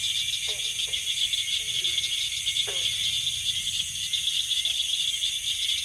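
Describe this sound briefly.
Nature ambience of a steady cricket chorus, a fast high trilling.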